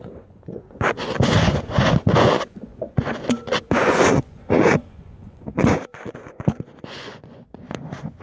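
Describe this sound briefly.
Irregular scraping, rubbing and knocking as a hand and a handheld camera are worked in among the hoses and brackets of a cramped engine bay, reaching for the hidden lower bolt of the thermostat housing.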